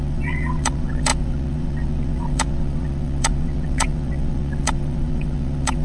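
Computer mouse button clicking seven times at irregular intervals, each a single sharp click, over a steady low electrical hum.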